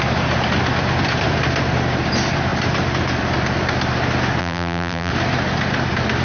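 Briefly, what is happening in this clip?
Ride-on miniature railway train running along its track.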